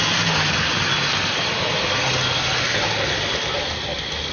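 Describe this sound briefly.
N gauge model of a Hankyu 3300 series train running into a station on model track.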